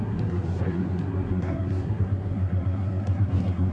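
Outdoor ambience: a steady low mechanical hum with a held tone running through it, faint distant voices and a few light clicks.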